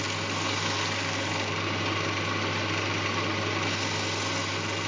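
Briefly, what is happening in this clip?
Electric wood lathe running with a steady low hum, while oil-soaked paper is pressed against the spinning bird-cherry bowl, adding a rubbing hiss as oil is wiped into the wood and leftover mastic is wiped off.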